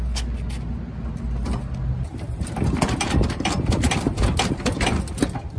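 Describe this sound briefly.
A machine running with a steady low hum.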